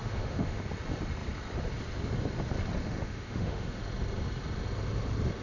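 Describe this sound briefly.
Riding noise on a Zontes X1 350 motorcycle: a steady low rumble of wind on the microphone and road, with the bike's single-cylinder engine running underneath.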